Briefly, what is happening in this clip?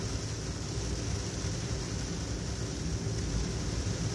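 Steady road noise inside a car cruising on a wet highway: tyres hissing on the rain-soaked pavement over the low drone of the engine.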